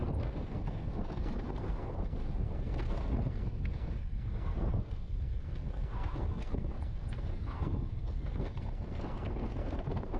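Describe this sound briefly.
Hardtail mountain bike running fast down a rough trail: wind rushing over the microphone with a constant clatter of the bike rattling and tyres hitting bumps.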